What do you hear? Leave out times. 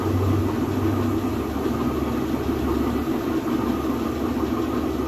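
Air compressor motor running steadily, with the hiss of a gravity-feed air spray gun spraying paint.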